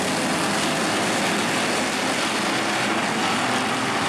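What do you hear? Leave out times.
A pack of hobby stock race cars running at racing speed, many engine notes overlapping. The pitch glides up and down as cars pass and lift for the turns, loud and unbroken throughout.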